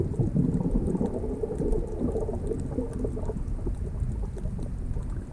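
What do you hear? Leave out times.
Underwater sound as heard through an action camera's waterproof housing: a steady, muffled rush of moving water with crackly bubbling.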